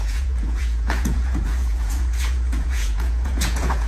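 Martial-arts sparring: a run of quick soft thumps and slaps from bare feet moving on foam mats and padded gloves striking, over a steady low hum.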